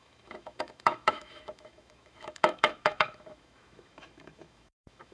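Small plastic toy figures tapped on a wooden floor, hopped along to make them walk: quick runs of light knocks, two or three clusters in the first half and fainter taps later.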